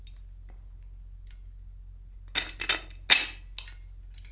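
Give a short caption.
Metal pulley hardware clinking and rattling as it is handled: a pulley wheel, its bracket and the bolt being taken off and fitted by hand. Scattered light clinks.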